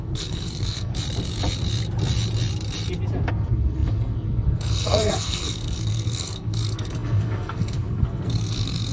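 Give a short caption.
Outboard boat engines running steadily at trolling speed, with wind and sea noise. Over it, the mechanism of a heavy trolling reel is heard as the line on a bent rod is wound in.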